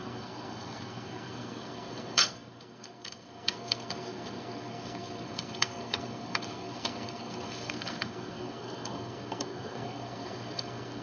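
Dry nurungji (scorched rice crackers) being handled and broken apart in a crinkly plastic bag: scattered sharp clicks and crackles, after one loud knock about two and a half seconds in, over a steady background hum.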